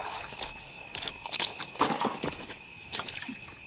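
Boots sloshing and squelching through shallow muddy water beside a kayak, with a couple of sharp knocks near the end. A steady chorus of night insects runs underneath.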